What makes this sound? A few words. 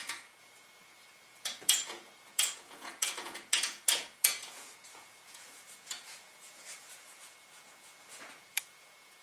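scratching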